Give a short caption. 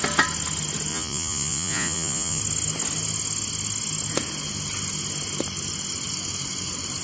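Crickets chirping steadily at night, a continuous high-pitched trill, with a few scattered short clicks and taps.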